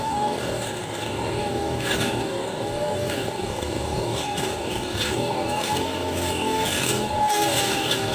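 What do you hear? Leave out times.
Brush cutter with a metal blade running at high revs, its small engine whining steadily with slight rises and falls as the blade cuts through grass and undergrowth. Scattered sharp clicks run through it.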